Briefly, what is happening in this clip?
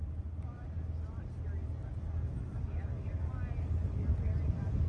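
Crowd chatter over a low, steady rumble.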